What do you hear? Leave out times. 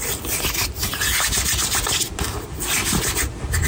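Hands rubbing together, faint, in quick repeated strokes.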